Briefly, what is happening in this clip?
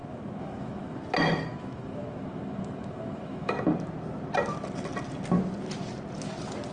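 Plastic crinkle cutter pressed down through a block of agar-agar jelly, its wavy blade knocking against the cutting board: about ten sharp knocks.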